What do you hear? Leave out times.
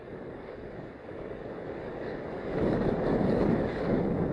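Wind buffeting the microphone of a camera on a downhill mountain bike as it descends a gravel trail, mixed with the rumble of tyres on loose dirt.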